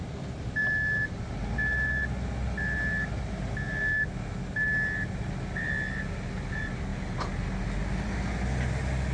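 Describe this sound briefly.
Heavy diesel construction machinery running steadily.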